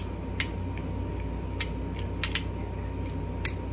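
Small plastic fidget toy being fiddled with in the hands, giving irregular light clicks about every half second to second, over a steady low hum.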